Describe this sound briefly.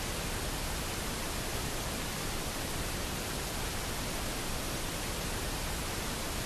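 Several waterfall streams pouring down rock faces into a pool: a steady, unbroken rush of water.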